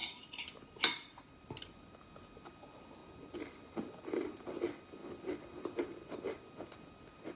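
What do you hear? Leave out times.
Close-miked eating of round crackers spread with guava jam.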